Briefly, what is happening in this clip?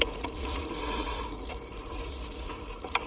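Cannondale Rize mountain bike rolling over a dirt pump track: the chain and freewheel rattle and click irregularly over the bumps, over a steady low rumble.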